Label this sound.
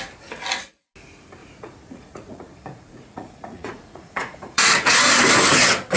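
cordless drill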